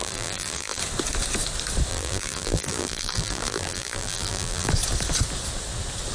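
Irregular crackles and clicks of a strip of thermocol (expanded polystyrene foam) being pressed and crumbled down into a cup of petrol.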